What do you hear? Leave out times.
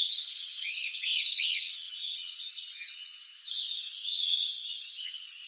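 An outdoor chorus of high chirping and trilling calls, uneven and swelling and fading, with short rising and falling chirps on top.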